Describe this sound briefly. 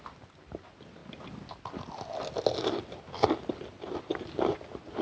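Close-up chewing of a fried chicken pakora.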